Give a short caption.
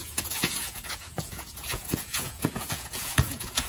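Basketball game on a court: the ball bouncing with sharp thuds, mixed with players' running footsteps and scattered knocks.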